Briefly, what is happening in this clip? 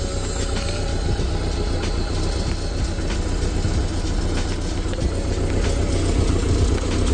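1994 Toyota MR2's 2.2-litre four-cylinder engine running, growing gradually louder.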